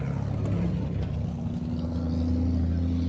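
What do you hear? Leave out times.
Engines of several vintage sports racing cars running as the cars roll past one after another at low speed.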